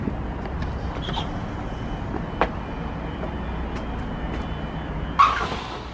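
Steady low rumble of street traffic. A single sharp click comes about two seconds in, and a brief loud rushing noise comes near the end.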